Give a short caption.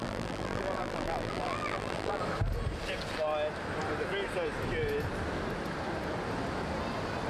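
Busy city waterfront street ambience: road traffic going by with people talking around.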